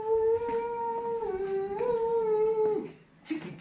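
A person's long, howl-like vocal call held at one steady pitch. It drops a step about halfway through, rises back and stops abruptly about three seconds in.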